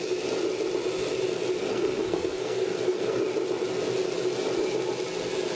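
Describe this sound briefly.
N scale model train running on the layout's track: a steady mechanical whirring rattle of the locomotive's small motor gearing and wheels.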